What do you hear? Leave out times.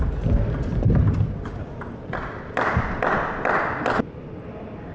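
Table tennis ball knocking off rackets and the table, with players' shoes thumping on the court as a rally ends.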